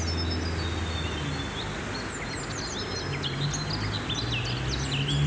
Marienburgpark, Parkstraße, Monheim am Rhein, Deutschland - Marienburgpark, Frühling in den Wiesen
Aufnahme in den Wiesen des Marienburgparks an einem sonnigen, leicht windigem Tag im Frühling 22
soundmap nrw:
social ambiences, topographic field recordings